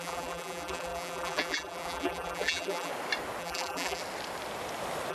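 A few short clinks and knocks, scattered between about one and a half and three and a half seconds in, over a steady outdoor background hiss.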